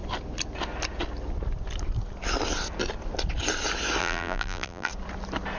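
Close-miked eating: kimchi being bitten and chewed, with many sharp crunches and clicks, over a steady low rumble. A louder rush of noise comes in the middle.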